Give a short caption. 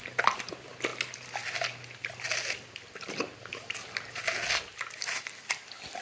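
A Bernese Mountain Dog and a yellow Labrador biting and chewing watermelon, with many short, crisp crunches as the fruit and rind break.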